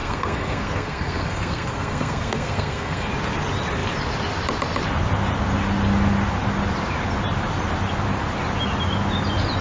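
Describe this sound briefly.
Soft, steady outdoor ambience by a reedy pond: an even hiss with a few sharp ticks and faint high bird chirps.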